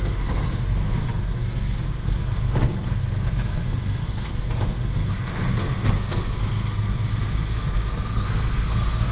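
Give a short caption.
Vehicle engine running and road noise heard from inside the cabin while driving, with a thin whine that shifts in pitch and a few short knocks over bumps.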